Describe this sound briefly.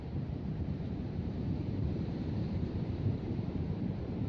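Steady wash of ocean surf on a sandy beach, with wind buffeting the microphone in a low, rumbling flutter.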